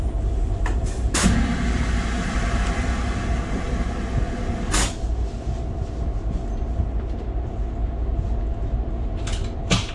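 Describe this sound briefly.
Steady low rumble of an Amtrak passenger train car riding along the rails, heard from inside the car, with a faint steady hum.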